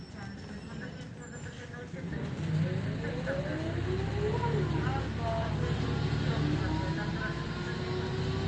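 Volvo B10BLE city bus heard from inside the passenger saloon: its diesel engine runs steadily, then gets louder about two seconds in as the bus accelerates. Whines from the drivetrain climb in pitch, drop back once about four seconds in as the automatic gearbox shifts up, then climb again.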